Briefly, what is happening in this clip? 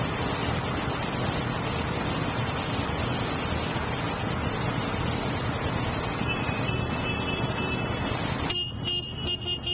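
Dense, steady roar of city street traffic.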